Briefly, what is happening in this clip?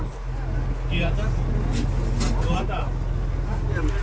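A boat's engine runs with a steady low drone beneath people talking, with a few sharp clicks.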